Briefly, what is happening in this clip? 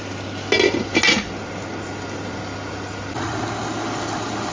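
Sliced peppers and onion sizzling in a frying pan while a spatula stirs them, with utensils clinking against the pan now and then.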